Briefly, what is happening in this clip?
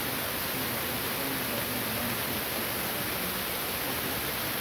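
A steady, even hiss that does not change.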